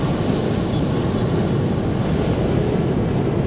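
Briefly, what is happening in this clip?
Sea surf breaking on a sandy beach, a steady rushing wash, with wind buffeting the microphone.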